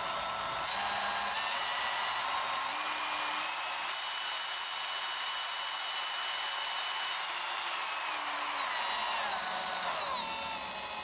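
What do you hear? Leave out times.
DeWalt brushless electric die grinder spinning free with a high whine. Its pitch steps up in stages as the speed dial is turned up, holds.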